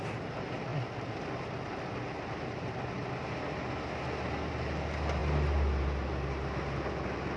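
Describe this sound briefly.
Heavy rain on a car's windshield and body, heard from inside the moving car along with its road noise.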